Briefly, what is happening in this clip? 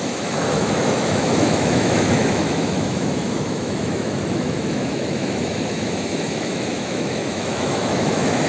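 Sea waves breaking and washing up a pebble beach.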